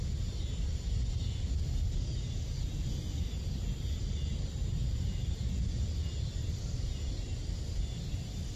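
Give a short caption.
A steady chorus of crickets and other night insects, with a low rumble underneath.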